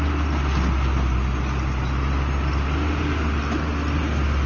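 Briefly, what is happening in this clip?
Hino FM8J cargo truck's diesel engine running under load at a slow, steady pace as it works along a dirt track, a deep, even drone. Faint light rattles and clicks sit over it.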